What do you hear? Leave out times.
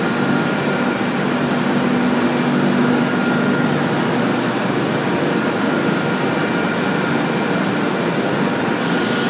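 Automotive-glass screen-printing line with its infrared dryer running: a steady rushing machine noise, with a faint high-pitched whine.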